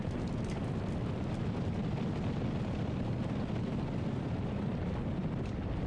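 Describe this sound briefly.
Bison herd stampeding: a steady, heavy rumble of many hooves.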